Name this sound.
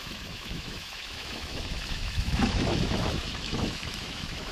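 wind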